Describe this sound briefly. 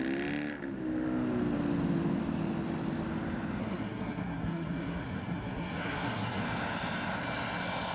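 Jet airliner noise at close range: a steady, loud low roar that takes on a sweeping, phasing quality as the aircraft moves past.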